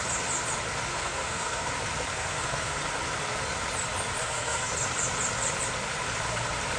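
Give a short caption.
Small waterfall pouring and splashing over rocks, a steady rush of water.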